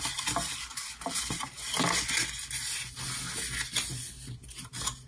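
Gray cardstock being folded by hand along its score lines: scattered rustles and rubs of the card, with a few sharper clicks as the folds are creased.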